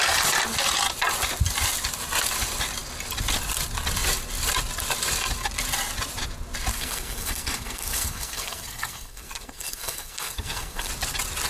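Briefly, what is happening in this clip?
Two red deer stags fighting with antlers locked.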